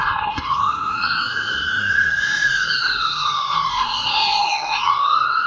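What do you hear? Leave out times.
BC Ambulance siren on wail.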